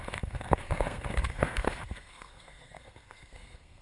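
Running footsteps on a dirt road with the camera jostling, about four strides a second, slowing and stopping about two seconds in.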